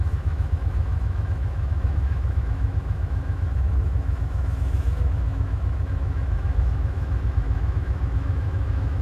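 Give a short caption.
Distant diesel passenger train approaching, led by a GE P42DC locomotive: a steady low rumble that slowly grows louder.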